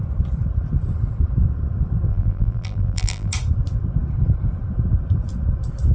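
Light clicks and ticks from a KastKing Centron spinning reel being handled: a cluster of about four some two and a half seconds in and a few more near the end. Under them is a steady low rumble.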